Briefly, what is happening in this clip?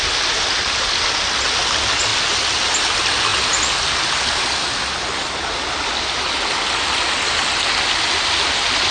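Creek water running steadily, an even rushing sound, with a low rumble underneath.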